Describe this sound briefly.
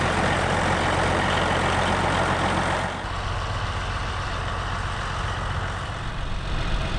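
John Deere 9520 four-wheel-drive tractor's diesel engine running.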